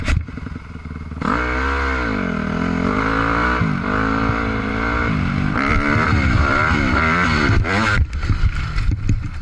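Honda CRF250R dirt bike's single-cylinder four-stroke engine revving up and down as the rider throttles into a wheelie, climbing highest before it cuts off suddenly about three-quarters of the way through. Scattered knocks and clatter follow as the bike goes over backwards.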